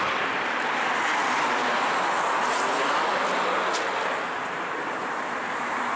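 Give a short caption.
Steady road and wind noise of a Mercedes-Benz 208 D van on the move.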